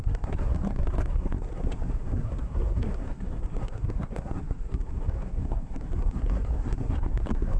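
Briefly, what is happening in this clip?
Heavy wind buffeting on a helmet-mounted camera of a motorcycle riding at speed, with the bike's engine running underneath.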